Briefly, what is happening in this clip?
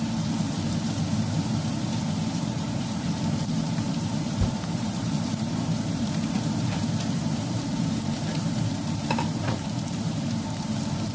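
Lamb chops and garlic cloves frying in a nonstick pan: a steady sizzle with a few sharper pops.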